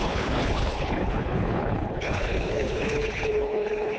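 A vehicle driving fast past the microphone with heavy wind noise. Its engine holds a steady tone for a couple of seconds, then the sound drops away suddenly near the end.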